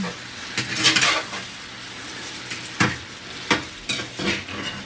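Chicken pieces being stirred and turned in a frying pan with a metal spoon and spatula: utensils scrape and clink against the pan in several short bursts over a steady sizzle of oil.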